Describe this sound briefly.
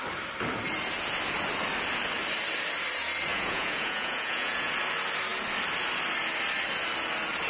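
Sliding-table circular saw cutting through plywood sheets: two long cuts with a high, hissing blade-in-wood noise.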